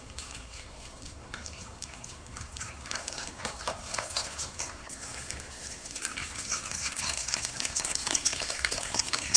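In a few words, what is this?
cereal pouring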